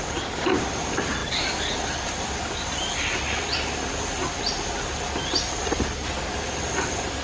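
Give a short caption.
A high insect call that comes and goes, with faint short chirps, under a few knocks and rattles from a baby woolly monkey playing on a rope and wooden swing.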